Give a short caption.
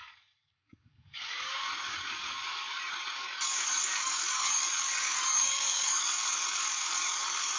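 A power tool running steadily.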